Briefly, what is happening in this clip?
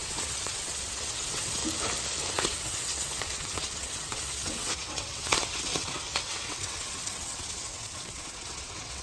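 Beef smash burger patties sizzling on a hot flat-top griddle, the sizzle slowly dying down.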